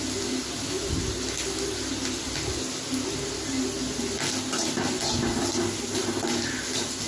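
Steel ladle scraping and clinking against an aluminium kadai while grated coconut and nuts are stirred in ghee: a few scattered sharp clicks, most of them in the second half.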